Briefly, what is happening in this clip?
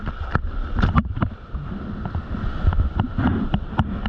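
Seawater splashing and sloshing right against a mouth-mounted action camera while surfing and paddling a surfboard, with many small splashes and slaps.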